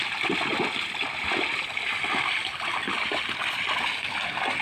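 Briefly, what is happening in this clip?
Muddy water sloshing and splashing as a pair of water buffalo wade through a flooded paddy, dragging a wooden leveling board that a man stands on, with irregular splashes from hooves and board.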